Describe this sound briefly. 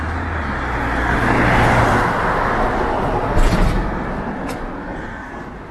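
A motor vehicle passing by: engine rumble and tyre noise build up, peak and fade away.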